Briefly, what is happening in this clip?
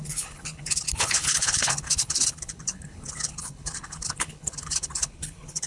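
Felt-tip marker rubbing across paper in repeated colouring strokes, a soft scratchy hiss.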